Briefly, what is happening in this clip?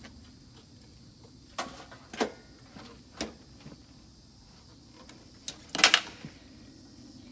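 A few short clunks and clicks from a rider mounting and readying a touring motorcycle before starting it.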